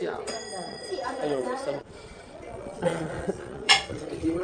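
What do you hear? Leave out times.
Diners' chatter in a restaurant.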